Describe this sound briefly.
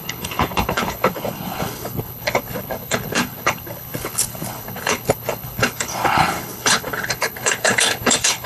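Irregular light metallic clicks and clinks of a titanium exhaust header and its flange nuts being handled and fitted by hand, with a few short scraping sounds.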